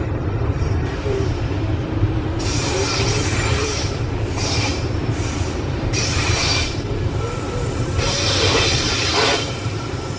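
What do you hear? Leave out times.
Loaded coal hopper wagons of a long freight train rolling past with a steady low rumble.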